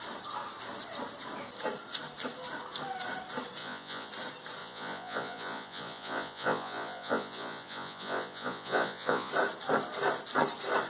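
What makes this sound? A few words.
metate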